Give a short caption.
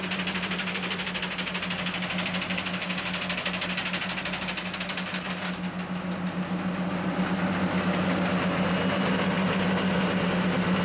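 Over-the-row olive harvester's engine running steadily as the machine straddles and shakes a row of hedgerow olive trees.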